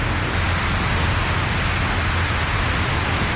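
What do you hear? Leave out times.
Steady drone of a Cessna 140A's piston engine and propeller with rushing air noise, as heard in the cabin in level flight. The engine has a newly installed cylinder that is being broken in.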